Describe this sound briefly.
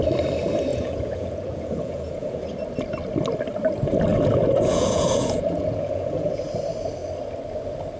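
A scuba diver's regulator breathing, heard underwater.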